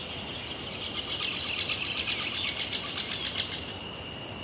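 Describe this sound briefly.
Outdoor nature ambience: a steady high insect drone, like crickets, under repeated bird calls. The calls are short sweeping chirps.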